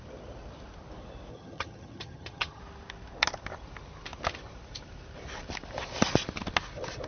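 Deer walking through dry leaf litter and twigs: scattered snaps and crunching rustles, growing denser about six seconds in.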